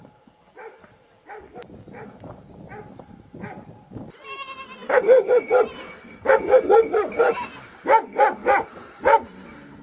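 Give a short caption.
Sage Ashayeri shepherd dog barking.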